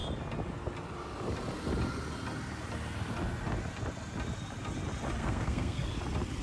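Steady road noise from a vehicle moving through city traffic, with engine sound mixed into it.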